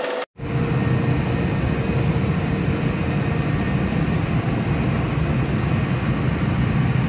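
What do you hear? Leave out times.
Steady whirring hum of running machinery.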